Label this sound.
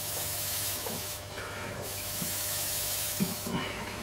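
airbrush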